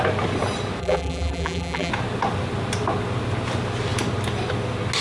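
Scattered light clicks and ticks of metal hand tools being handled, with one sharper clack about four and a half seconds in.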